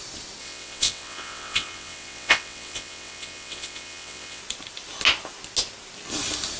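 Small plastic model-kit parts being handled and fitted by hand, giving half a dozen sharp clicks among fainter ticks, with a brief rustle near the end.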